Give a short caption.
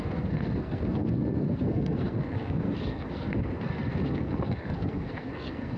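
Wind buffeting a handlebar-mounted action camera's microphone as a mountain bike rolls along a dirt trail. The tyres rumble over the ground and there are scattered light clicks and rattles.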